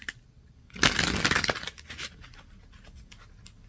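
Tarot cards being shuffled by hand: a few light clicks, then a dense burst of shuffling lasting under a second about a second in, and a shorter one just after.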